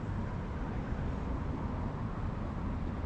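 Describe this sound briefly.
Road traffic noise: a steady rumble of passing cars and other vehicles.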